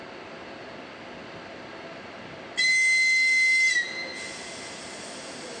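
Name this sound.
locomotive whistle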